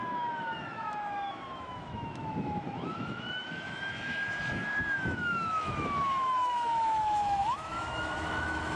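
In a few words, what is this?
fire truck siren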